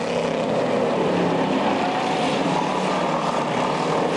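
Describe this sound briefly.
Several street stock race cars' engines running hard in a pack on an asphalt oval: a loud, steady din of many engines at once, their pitch rising and falling as the cars go by.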